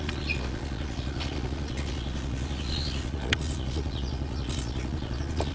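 Steady low drone of a motor running, pulsing evenly, with faint short high chirps over it and a single sharp click about three and a half seconds in.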